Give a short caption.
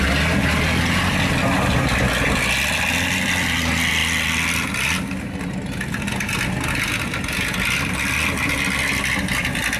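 Ford GT40 Mk II's 427 V8 running stationary, loud and steady.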